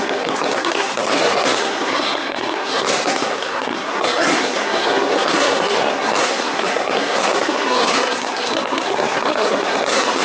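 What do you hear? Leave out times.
Many fireworks and firecrackers going off at once: a dense, unbroken barrage of bangs and crackling, with aerial shells bursting overhead.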